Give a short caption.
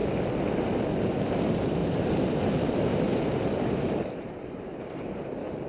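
Wind rushing over the microphone of a paraglider in flight: a steady rush that swells and eases.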